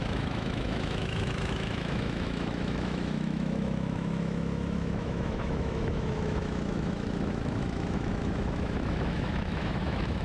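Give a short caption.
Sodi kart's engine running under load on a lap, heard from on board, its pitch rising and falling as it speeds up and slows through the corners.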